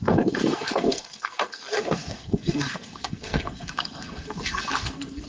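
Seawater splashing and dripping around a small outrigger fishing boat, with scattered sharp ticks and knocks at irregular intervals.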